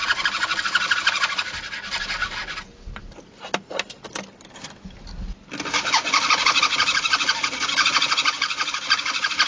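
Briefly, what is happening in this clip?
Hand frame saw cutting through a clamped wooden block, a rasping saw sound in quick, even back-and-forth strokes. The sawing comes in several passages broken by short pauses.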